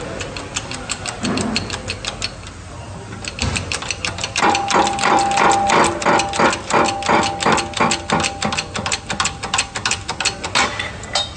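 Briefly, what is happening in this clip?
Hydraulic shop press at work pressing the gear and bearing off a Subaru 4EAT transmission top shaft.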